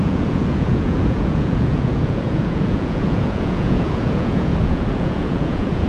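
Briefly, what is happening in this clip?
Ocean surf from a big swell breaking and washing up the beach, mixed with strong onshore wind buffeting the microphone. A steady, even rushing noise, heaviest at the low end.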